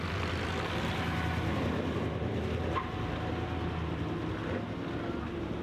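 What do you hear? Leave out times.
1947 Tatra 87's rear-mounted air-cooled V8 running as the car drives along the road.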